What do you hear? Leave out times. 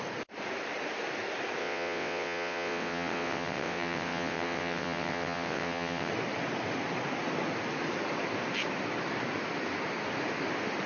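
Steady rushing of a river flowing over rocks.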